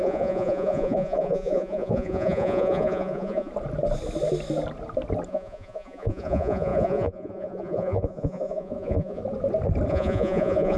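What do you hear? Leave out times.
A scuba diver breathing through a regulator underwater.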